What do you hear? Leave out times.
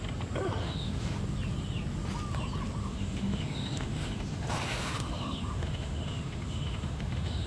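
Small birds chirping over and over in short quick notes over faint outdoor background noise.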